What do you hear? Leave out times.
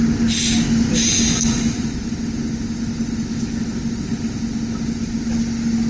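TIG torch arc on mild steel, filling an old tapped hole.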